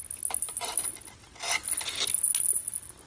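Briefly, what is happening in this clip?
Cats pawing at new toys and their packaging.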